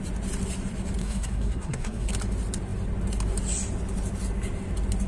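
Steady low rumble of an Indian Railways express train running, heard from inside the air-conditioned coach. Over it come short crackles of paper food packets and plastic sachets being handled.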